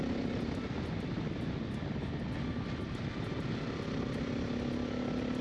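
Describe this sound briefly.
Adventure motorcycle engine running steadily at cruising speed, heard from the rider's seat with road and wind noise around it.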